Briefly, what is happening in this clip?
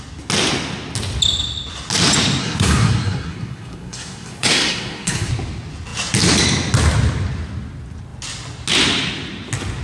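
Volleyballs being hit and passed in a gymnasium.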